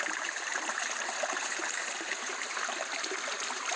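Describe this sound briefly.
Small forest brook trickling and burbling over rocks, a steady rushing murmur throughout.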